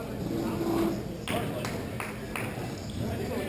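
Four sharp clacks of hockey sticks and puck, a few tenths of a second apart, about midway through, over players' voices and shouts in the rink.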